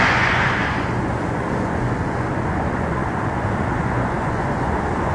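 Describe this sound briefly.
Outdoor vehicle and traffic noise.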